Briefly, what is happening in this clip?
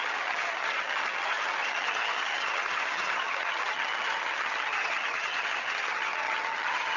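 Sustained applause from a large theatre audience, dense and steady, with scattered voices calling out over it.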